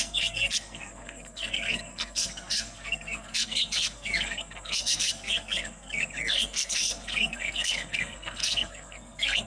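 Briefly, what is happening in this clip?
A flock of budgerigars chattering and chirping, a continuous overlapping stream of short, high warbling calls.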